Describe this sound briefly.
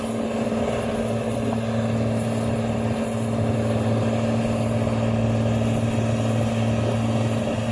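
Claas Senator 85 combine harvester running while cutting wheat, a steady diesel engine drone with a low hum that grows louder as the machine comes closer.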